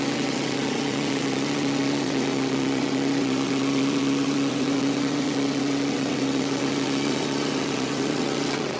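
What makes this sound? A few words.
sawmill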